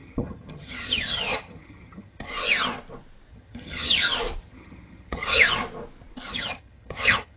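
Kitchen knife blade drawn along a non-abrasive steel honing rod in light alternating passes: about six scraping swipes, each sliding down in pitch, coming quicker near the end. The passes are straightening a folded-over burr on the edge.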